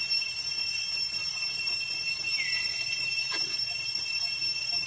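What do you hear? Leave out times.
Forest ambience: a steady, high-pitched insect drone.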